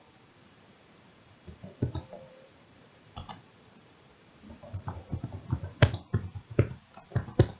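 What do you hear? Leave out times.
Typing on a computer keyboard: a few scattered key clicks.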